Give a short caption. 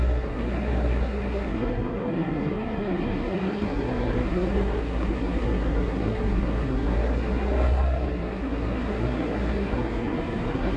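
Jeep Wrangler driving on a dirt forest trail: steady engine and tyre rumble with rattling.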